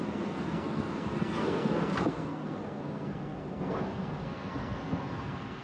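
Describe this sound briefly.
City street ambience.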